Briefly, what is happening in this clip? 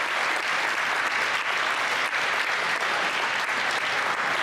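Audience applauding steadily.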